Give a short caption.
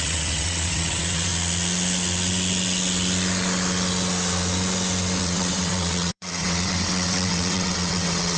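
Long-tail boat's engine running steadily under way, a low drone over the hiss of water and wind.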